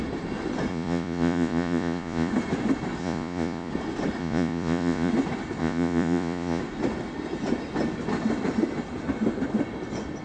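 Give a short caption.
Train moving along station tracks, its wheels clattering over rail joints and points throughout.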